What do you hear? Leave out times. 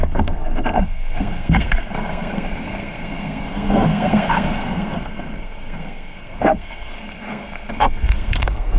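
Choppy surf washing and splashing against a sea kayak's hull while it is surfed in to the beach.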